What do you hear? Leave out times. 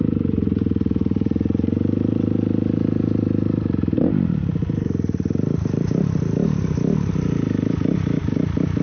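250 dirt bike engine running steadily as it rides along a rough trail.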